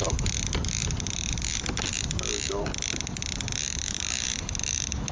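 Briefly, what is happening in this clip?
Trolling reel drag clicking rapidly.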